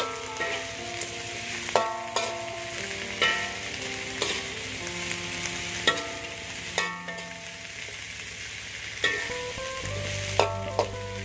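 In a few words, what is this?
stir-frying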